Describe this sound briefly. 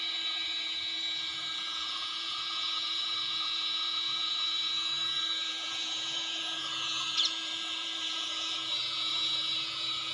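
Electric heat gun (hot-air gun) running steadily, its fan blowing with a constant high whine and a low hum while it heats a plastic welding rod.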